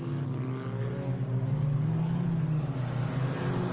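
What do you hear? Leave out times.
Rallycross saloon cars racing, engines revving hard. The engine note climbs in pitch and drops back sharply several times, as at gear changes, while the cars pass.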